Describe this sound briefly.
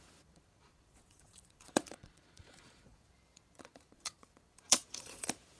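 Handling noise from a clear plastic tub being tipped and shaken out: a scattering of sharp plastic clicks and taps, with light rustling of the dry moss packing as it slides out.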